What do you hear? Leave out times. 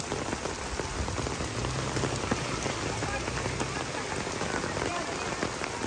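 Heavy rain pouring onto wet paving, a dense, steady wash of falling water.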